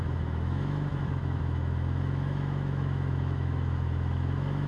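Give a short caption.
Garden tractor engine running steadily at constant speed, with a slow, even waver, while the tractor creeps along at its slowest on its hydrostatic drive.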